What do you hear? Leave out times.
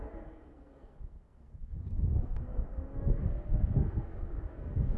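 Porsche 911 GT3 RS flat-six engine running hard on the road.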